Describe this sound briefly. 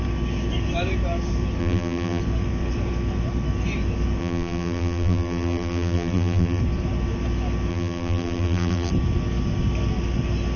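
Steady low drone of a cruise boat's engine running, with faint voices in the background.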